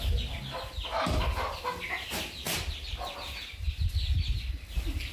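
Chickens clucking, with rapid high chirps throughout and two sharp knocks, the louder one about two and a half seconds in.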